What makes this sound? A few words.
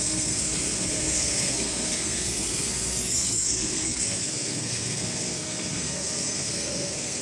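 CNC lathe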